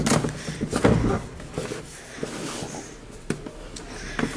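Sneakers handled and set down on a shoebox: a few knocks of the soles against the box, the loudest about a second in, with rustling of the shoes between.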